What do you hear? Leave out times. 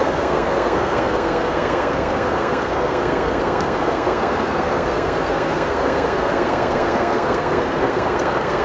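Water spray from a garden hose hitting a clear plastic croissant box, a steady rain-like patter on the plastic.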